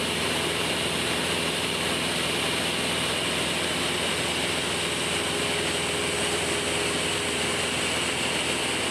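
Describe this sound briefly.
Steady drone of a propeller aircraft's piston engine heard from inside the cabin.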